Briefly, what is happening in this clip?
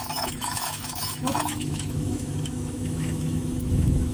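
Manual chain block's hand chain being pulled hand over hand, the steel links rattling and clinking in quick repeated strokes as the hoist lifts a truck transmission into place.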